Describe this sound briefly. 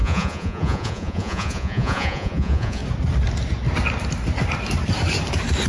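Hoofbeats of a horse cantering on a soft sand arena surface.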